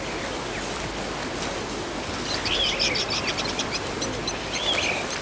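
Small birds chirping over a steady outdoor hiss. A quick run of high twittering notes comes about two and a half seconds in, and another short chirp a second or so later.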